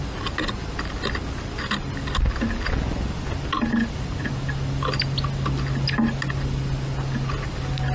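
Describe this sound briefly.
European greenfinch cracking sunflower seeds at a wooden feeder tray.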